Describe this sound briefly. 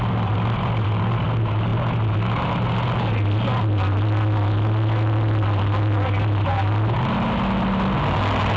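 Monster truck engine running very loud and being revved.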